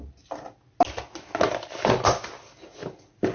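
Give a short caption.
Irregular clicks, knocks and scrapes of plastic food-storage tubs and lids being handled on a worktop, with a metal ladle scooping cooked meat from a steel pot.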